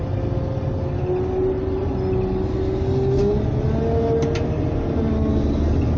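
Caterpillar 120K motor grader's diesel engine running steadily under working load, heard from inside the cab, its note rising slightly partway through. Two short sharp clicks come about two-thirds of the way through.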